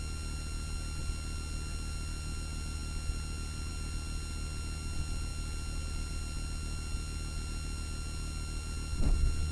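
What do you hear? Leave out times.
Steady electrical hum and a set of high, thin whining tones left on the recording after the speech stops, typical of an old cassette tape transfer.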